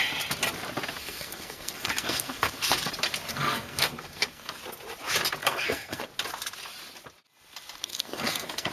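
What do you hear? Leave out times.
Scattered clicks, knocks and rustles of handling inside a Cessna 185 floatplane's cockpit while it is readied for engine start, the engine still off.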